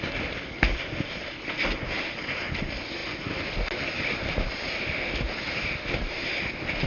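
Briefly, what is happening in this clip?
Boots trudging through deep snow: an uneven crunching shuffle of footsteps, with a couple of sharp knocks from trekking poles.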